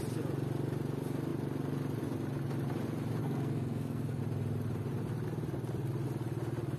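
Motorcycle engine running steadily at low riding speed, heard from the rider's seat.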